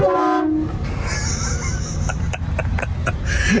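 Train-style air horns on a pickup truck sounding, heard from inside the cab, with a laugh just at the start.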